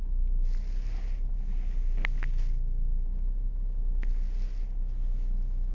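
Car engine running at low speed as the car reverses slowly, heard from inside the cabin as a steady low rumble, with a few faint clicks.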